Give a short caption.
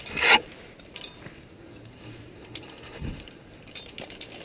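Metal rappelling hardware and rope being handled: a sharp click.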